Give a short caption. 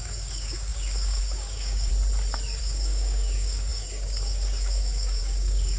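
Steady high-pitched insect chorus with a fast pulsing trill.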